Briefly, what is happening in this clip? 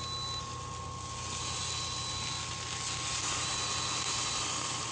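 Beef skirt steak sizzling on the Gourmia GGA2100 smokeless grill's 500°F grill plate with the lid open while it is turned over with tongs, with a few light clicks of the tongs.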